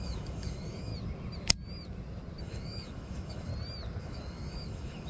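A bird calling over and over, a short arched chirp about twice a second, over a steady low rumble. A single sharp click about one and a half seconds in.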